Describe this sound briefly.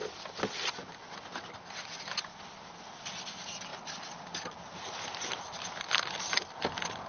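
Handling noise from a cardboard air-rifle box and the plastic wrapping inside it being opened: irregular rustling and scraping with scattered sharp knocks and crackles.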